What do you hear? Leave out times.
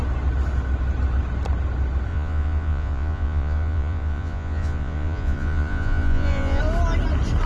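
Police car siren giving short signals.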